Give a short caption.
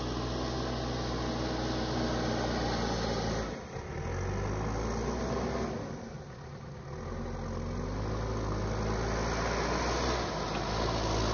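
JCB 3DX backhoe loader's diesel engine working under load, its pitch rising and falling several times as it revs to push and lift sand.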